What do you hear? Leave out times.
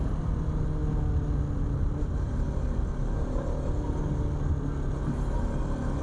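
Bajaj Pulsar RS200's single-cylinder engine running as the motorcycle is ridden along, its pitch drifting slowly up and down with the throttle, under steady wind and road noise on the microphone.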